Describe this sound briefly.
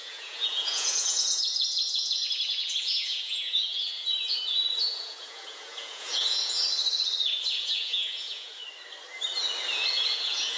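Several songbirds singing and chirping at once, a dense mixed chorus of high, quick notes and trills that keeps on without a break.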